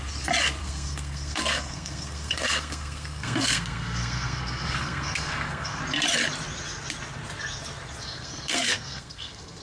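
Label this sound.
wok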